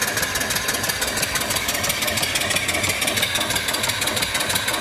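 Single-cylinder mill steam engine, 2¾-inch bore and 4-inch stroke, running steadily under steam: a rapid, even beat of exhaust chuffs over a steady hiss of exhaust steam.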